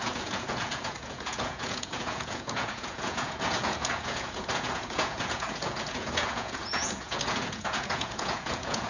Soundscapes > Nature
Drizzle drips from awning morning ambience 07/05/2022
country, drips, drizzle, drops, farmlife, field-recordings, water